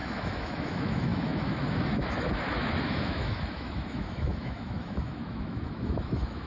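Ocean surf breaking and washing up the beach, with wind buffeting the microphone.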